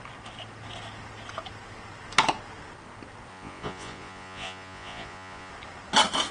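Thin plastic cups handled and set down on an enamel stovetop: scattered faint clicks, a sharp tap about two seconds in, and a louder double knock about five and a half seconds in.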